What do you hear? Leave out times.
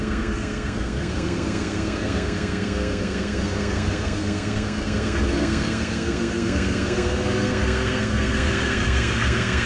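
Sport motorcycle engine heard from on the bike while riding, its pitch rising and falling several times as the rider accelerates and eases off through the gears, over a steady low rumble.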